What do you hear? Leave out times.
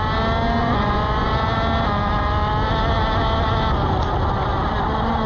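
125cc two-stroke shifter kart engine at racing speed.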